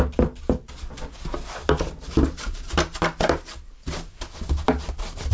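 Quick, irregular scraping and tapping strokes of hand work on a tray, several a second.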